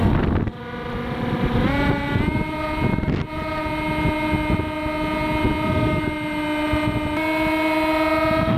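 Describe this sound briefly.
RC plane's motor and propeller heard from the onboard camera, a steady whine with wind rushing over the microphone.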